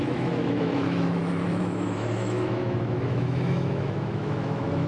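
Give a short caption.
A stream of GT race cars passing one after another, several engines overlapping, their notes sliding down and rising again as they brake and accelerate through the bend.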